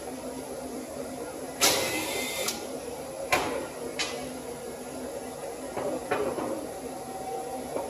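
Gloved hands handling metal tools and a new brake caliper on a steel lift: several sharp clinks and knocks over a steady shop hum, with a short hiss lasting about a second, roughly one and a half seconds in.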